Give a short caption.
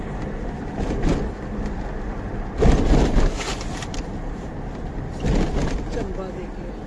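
Steady road and engine rumble of a moving car.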